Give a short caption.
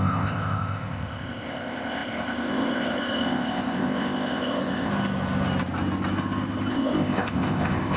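John Deere 8320 tractor's six-cylinder diesel engine running steadily under load while pulling a disc harrow through stubble, a deep steady drone with a few brief dips in level.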